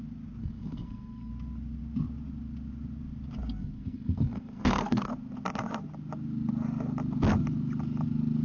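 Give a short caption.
Vehicle engine and road noise heard from inside the cab, a steady low rumble.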